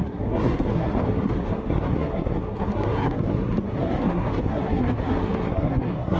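Wind buffeting the action camera's microphone as a mountain bike rides fast along a dry dirt track, with tyre noise on the dirt and short knocks and rattles from bumps in the trail.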